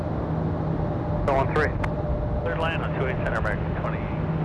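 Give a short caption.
Air traffic control radio, narrow and muffled like a phone line, with short stretches of faint, unclear speech.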